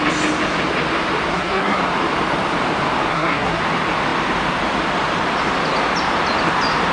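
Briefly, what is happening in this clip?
Red regional electric multiple unit rolling into the station: a steady rumble and hiss of wheels on rails.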